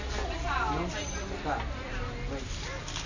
Sao Paulo, Liberdade, household supply store
- Liberdade, São Paulo, Brazil